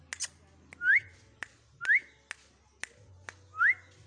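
Three short rising whistles, spaced a second or two apart, with sharp clicks between them: a keeper's recall whistle calling a hand-tame pigeon back to the hand.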